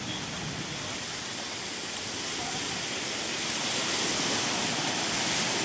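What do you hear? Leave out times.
Sea surf washing onto a beach.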